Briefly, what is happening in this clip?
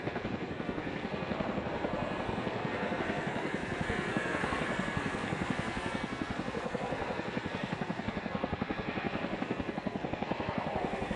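Boeing CH-47 Chinook tandem-rotor helicopter hovering low, its rotor blades beating in a rapid, steady pulse at a constant loudness.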